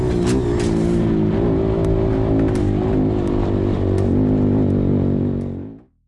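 Honda Monkey 125's single-cylinder four-stroke engine running through a full Akrapovic exhaust as the bike rides at a fairly steady speed, its pitch wavering slightly, with a few sharp ticks over it. The sound fades out near the end.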